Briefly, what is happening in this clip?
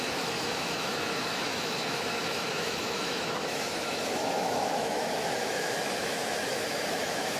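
F-35A jet engine running at ground idle: a steady turbine whine with several high tones over a rushing noise.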